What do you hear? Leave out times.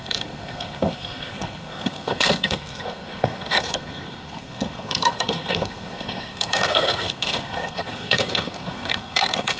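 Dry firewood being broken and handled: scattered sharp cracks and knocks of wood.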